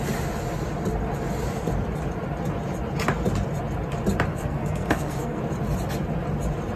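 Syrian hamster running in a clear plastic exercise wheel: a steady scratchy rumble of the turning wheel and the patter of its feet. Three sharp clicks come near the middle.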